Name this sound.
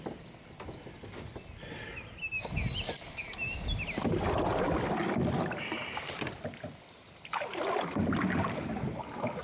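canoe paddle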